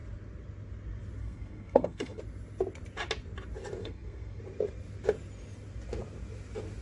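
Smartwatches being set down and shifted on a wooden tabletop: a series of about ten light knocks and taps, starting about two seconds in, over a faint room hum.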